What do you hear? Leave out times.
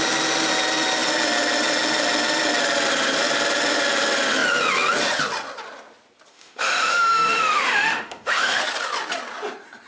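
Cordless drill running steadily as its bit bores through a cardboard tube.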